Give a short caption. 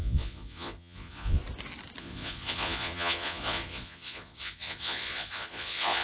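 A 1990 NFL Pro Set trading card pack's wrapper being torn open and crinkled by hand.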